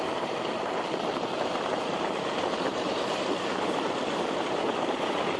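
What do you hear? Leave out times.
Heavy three-axle truck with a front-mounted rotary snowblower working through deep snow: a steady engine and machine noise.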